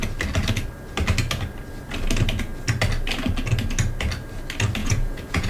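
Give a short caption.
Typing on a computer keyboard: a run of quick, irregular key clicks, fairly faint.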